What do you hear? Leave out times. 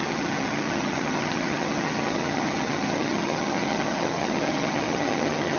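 Boeing 767-300ER cabin noise during the climb after take-off: a steady roar of the engines and the air rushing past the fuselage, heard inside the cabin beside the wing.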